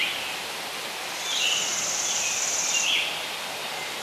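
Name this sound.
bird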